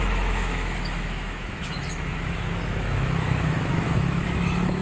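A light diesel truck drives past close by, its engine strongest in the first second or so, followed by small motorcycles riding past with their engines running steadily.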